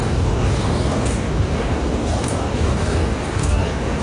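City street ambience: a steady hum of traffic and street noise with soft, irregular footstep thumps on the sidewalk and indistinct voices.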